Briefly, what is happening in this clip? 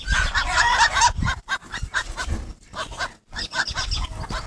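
Chickens clucking and calling in short, repeated notes.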